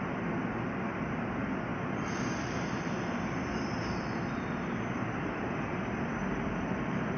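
Keifuku Randen Mobo 101-series tram car setting off from the station, with steady electric running noise. A thin high-pitched hiss joins about two seconds in, and the sound grows louder near the end as the car comes past.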